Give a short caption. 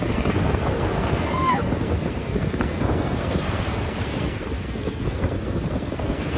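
Small sea waves washing and lapping on a shallow sandy shore, with wind buffeting the microphone.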